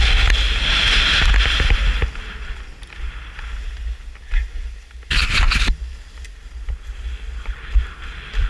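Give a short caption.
Skis sliding and carving on groomed snow.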